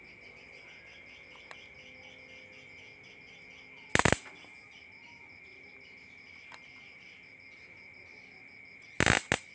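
Flyback transformer of a Sharp Alexander Pro 21N CRT television arcing: two loud, sharp spark snaps about five seconds apart, the second a quick double crack, with a couple of faint ticks between. This is the short-circuit-like crackle of a failing flyback spitting sparks.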